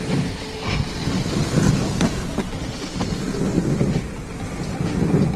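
Dog sled gliding over glacier snow: a steady rumbling scrape from the runners with rattles and scattered sharp clicks from the sled.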